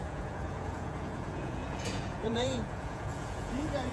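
Steady low engine rumble, with a voice heard briefly about two and a half seconds in.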